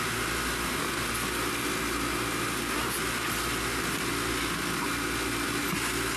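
Steady low hum and hiss of room noise, with a few faint, short clicks as patent leather block-heel ankle boots shift on carpet.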